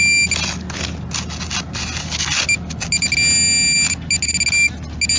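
Handheld Minelab pinpointer probe sounding a steady high-pitched tone that stops and starts as its tip is moved through the dug soil, signalling a metal target close by. Scrapes and knocks of the probe against the clods come between the tones.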